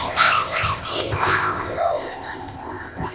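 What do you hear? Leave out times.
A crowd of young schoolchildren chattering and shouting all at once in a classroom.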